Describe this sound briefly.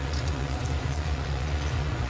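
Diesel locomotive running with a steady low rumble, with a few faint clicks and rattles here and there.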